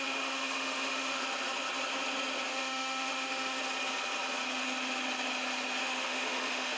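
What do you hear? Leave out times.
Electric PWC-lift winch motor running steadily, winding in its line under light load as it pulls a personal watercraft in toward the ramp.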